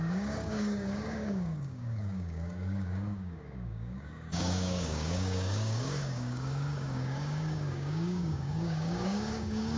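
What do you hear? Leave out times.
BMW M57 3.0 straight-six turbodiesel in a Nissan Patrol, running under load through a side-exit exhaust.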